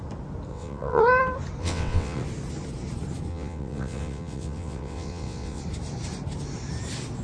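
A domestic cat gives one short meow about a second in, followed a second later by a soft thump.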